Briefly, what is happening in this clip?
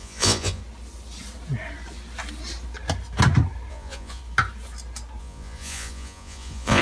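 Plastic clicks and knocks from a Maytag dishwasher's lower filter assembly being handled and slid out after its clips are released.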